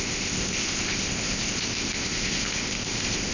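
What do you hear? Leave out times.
Oil sizzling in a wide, shallow metal pan over a wood fire as chopped herbs, garlic and walnuts fry, with scattered pops all through.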